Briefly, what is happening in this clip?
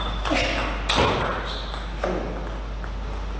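Table tennis ball being played back and forth in rallies.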